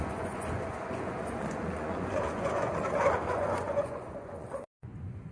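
Car driving, with road and engine noise inside the cabin that goes on steadily and swells a little midway. The sound cuts out abruptly near the end.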